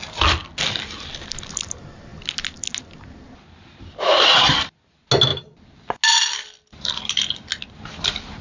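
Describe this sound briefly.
Close-miked food preparation sounds: sugar poured over raspberries, a silicone spatula stirring white chocolate chips and cream in a pan, and a silicone mould handled on a wooden tray.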